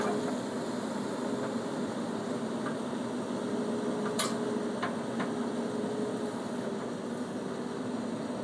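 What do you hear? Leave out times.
New Holland crawler dozer's diesel engine running steadily as the machine crawls over a flatbed truck's steel ramps.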